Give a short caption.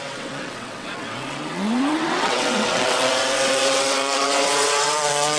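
Two-stroke Honda RS250 racing motorcycles accelerating hard along the track. Their high engine note climbs through the gears.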